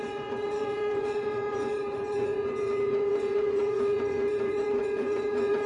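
Conch shell (shankh) blown in one long, steady note at an unchanging pitch, growing a little louder toward the end.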